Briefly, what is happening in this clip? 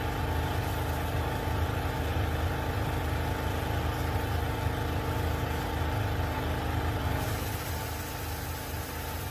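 Engine of an Easy Kleen Magnum 4000 hot-water pressure washer running steadily under load, driving its pump. Over it comes the hiss of water jets from a Mosmatic flat surface cleaner working over concrete.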